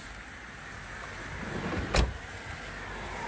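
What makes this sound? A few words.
passing car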